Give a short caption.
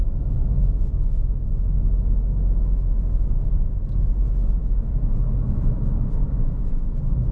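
Car driving at a steady pace: continuous low road and engine rumble.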